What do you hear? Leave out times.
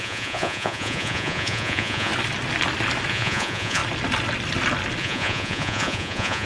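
Clams and garlic simmering in water in a frying pan on a gas burner, sizzling and bubbling steadily.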